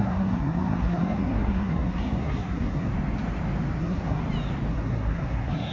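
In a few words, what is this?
ambience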